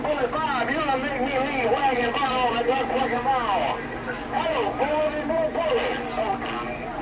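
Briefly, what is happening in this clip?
CB radio transmissions: garbled, overlapping voices heard through a radio speaker, too muddled to make out.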